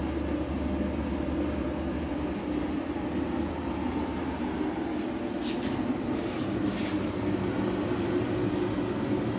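Steady hum and fan whir of a 5 kVA WEM 5000 solar inverter/UPS running, its cooling fans and transformer humming. A few brief rustling noises come in about five to six and a half seconds in.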